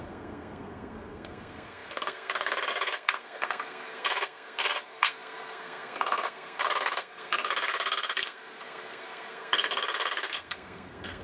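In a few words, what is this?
impact driver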